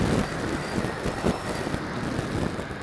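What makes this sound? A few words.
RC plane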